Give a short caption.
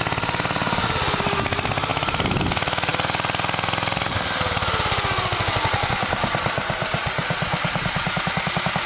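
1947 Clifford Mk1 two-wheel tractor's J.A.P. engine running hard while pulling a plough, with a fast, rapid firing beat.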